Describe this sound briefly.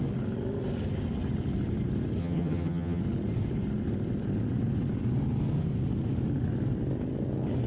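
A procession of motorcycles, trikes and a motorcycle sidecar outfit riding past one after another. Their engines make a steady, overlapping drone, and the pitch shifts up and down as each machine goes by.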